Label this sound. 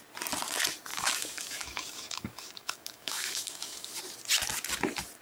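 plastic sleeve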